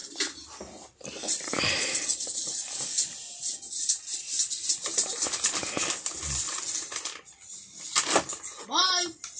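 Crinkling and rustling of a plastic snack wrapper as an Oreo is taken out, for several seconds, with a child's voice briefly near the end.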